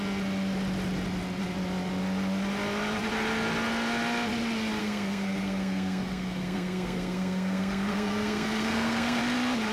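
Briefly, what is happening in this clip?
Glickenhaus 007 LMH's twin-turbo V8 heard from inside the cockpit at racing speed.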